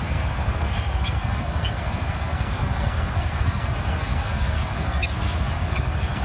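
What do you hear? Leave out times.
Outdoor ambience of many small birds chirping and calling in quick, scattered notes over a steady low rumble.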